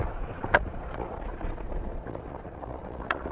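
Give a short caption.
Downhill mountain bike coming down a dirt trail, its tyres crunching on loose ground.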